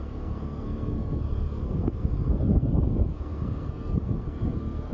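Wind buffeting the microphone on a moving motorbike over the low hum of its engine, with gusts strongest about two to three seconds in.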